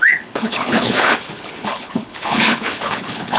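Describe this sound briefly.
A bull terrier cross dog playing with a ball.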